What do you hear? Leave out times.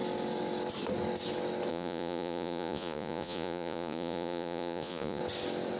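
YX400 wire-cut cookie depositing machine running: a steady motor and gear hum.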